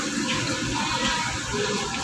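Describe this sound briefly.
Food deep-frying in a wok of hot oil: a steady sizzle with scattered small crackles as pieces are dropped in.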